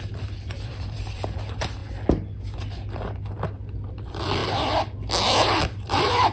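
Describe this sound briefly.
Hardshell pencil cases being handled: a zipper being drawn and the cases scraping, rasping and clicking in irregular bursts.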